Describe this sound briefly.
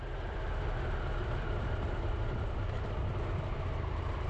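Motorcycle riding slowly.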